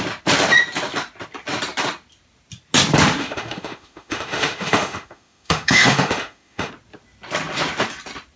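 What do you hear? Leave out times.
Toy cars clattering and knocking against each other and the sides of a clear plastic storage bin as a baby rummages through it. The sound comes in irregular bursts with short pauses, with a few louder knocks among them.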